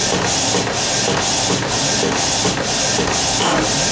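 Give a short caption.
Inkjet printer printing a photo page.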